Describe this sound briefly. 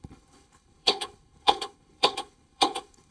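A Sphero robot clicking out a Morse code message.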